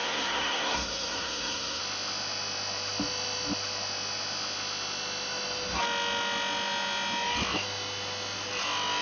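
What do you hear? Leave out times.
Hydraulic press's electric motor and pump running with a steady hum and whine, its tones shifting a few times.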